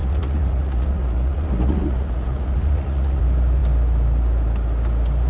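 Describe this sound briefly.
Car driving, heard from inside the cabin.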